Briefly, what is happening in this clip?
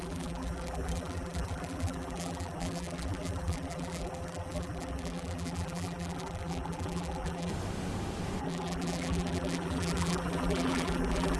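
New Holland tracked combine harvester with a MacDon header harvesting beans at close range.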